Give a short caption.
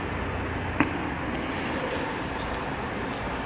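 Steady urban night ambience.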